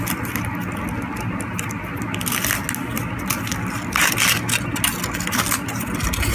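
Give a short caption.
Foil wrapper on a chocolate egg crinkling and tearing as it is peeled off by hand, in irregular crackles and rustles.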